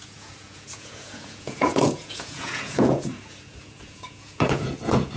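Plastic rolling pin knocking and clattering against a ceramic plate as dough is rolled on it: a couple of sharp knocks about one and a half and two and a half seconds in, then a quick run of knocks near the end.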